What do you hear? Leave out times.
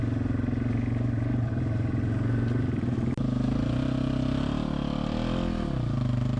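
Yamaha TW200's single-cylinder four-stroke engine running close up as the bike is ridden, revving up and down.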